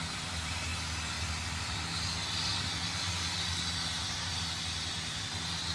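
Long-tail boat engine running steadily at cruising speed, with the rush of water and wind along the hull.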